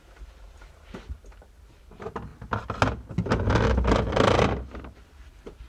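Knocks and clatter of things being shifted on a refrigerator shelf as a large glass jar is set in place, with a scraping rustle in the middle seconds.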